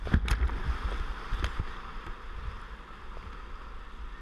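Whitewater rapids rushing around a kayak, heard from a camera on the boat: a heavy rumble of water buffeting the microphone, with sharp splashes about half a second in and again at about a second and a half.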